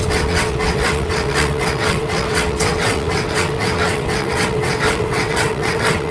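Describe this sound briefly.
Interrupter relays of an idle Strowger step-by-step telephone switch clicking in rapid, steady succession at a reduced level, with a steady hum underneath.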